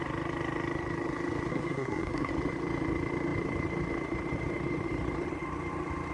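Motorcycle engine running at a steady pitch while being ridden, with a constant low rumble beneath.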